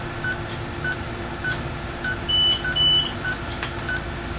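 Operating-room patient monitor beeping a steady pulse tone, short even beeps about one and a half a second, keeping time with the heartbeat. About halfway through, two longer, higher beeps sound on top of it.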